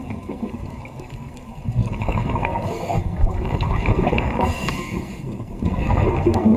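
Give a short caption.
Scuba diving breathing heard underwater.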